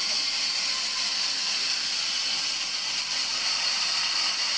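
Large vertical band saw running and cutting lengthwise through a dry wooden log, a steady, even high hiss of blade through wood that does not change.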